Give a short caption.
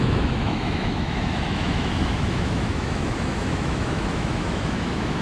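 Ocean surf breaking and washing on a sandy beach, mixed with wind rumbling on the microphone.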